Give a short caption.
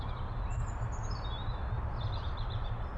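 Outdoor ambience: a steady low rumble and hiss.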